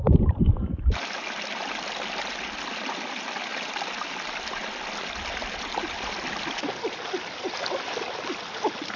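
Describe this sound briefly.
Outdoor water sounds: a stream trickling and gurgling, with small clicks and a steady high hiss.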